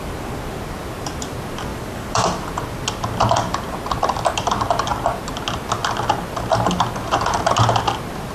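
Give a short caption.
Typing on a computer keyboard.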